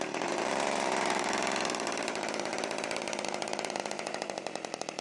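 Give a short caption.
Radio-controlled model airplane's small engine running with its propeller spinning, a fast, even buzz.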